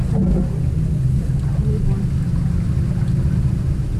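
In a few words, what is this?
boat motor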